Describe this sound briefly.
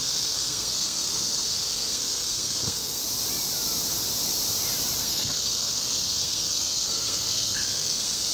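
Robust cicada (minmin-zemi) singing.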